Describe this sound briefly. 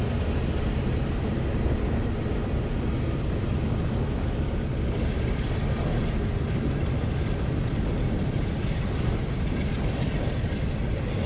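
Steady road and engine rumble of a car driving, heard from inside its cabin, with a diesel freight train running alongside.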